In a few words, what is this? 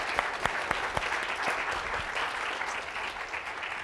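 applause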